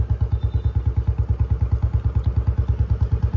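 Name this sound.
motorcycle engine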